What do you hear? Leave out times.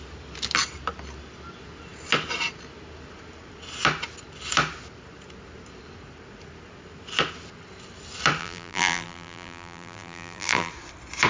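Chef's knife slicing peeled garlic cloves on a plastic cutting board.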